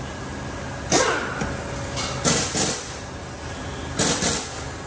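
Three short metallic clattering rattles from new wheel bolts being handled and threaded into an alloy wheel, each a quick cluster of clicks, over a low workshop hum.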